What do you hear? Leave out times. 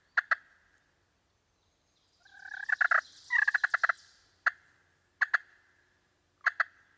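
Wild turkey yelping: a quick run of about a dozen yelps.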